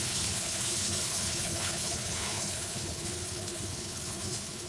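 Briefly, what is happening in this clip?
Shrimp, ayote squash and onions sizzling steadily on a teppanyaki steel griddle, with a steady hum underneath.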